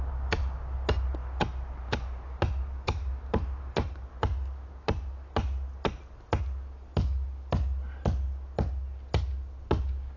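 A Hultafors Hunters Axe chopping into the trunk of a small tree: about twenty sharp, evenly paced strikes, roughly two a second, which stop about nine and a half seconds in.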